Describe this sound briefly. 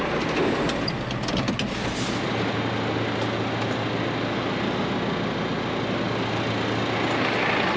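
John Deere 6430 tractor's diesel engine running steadily.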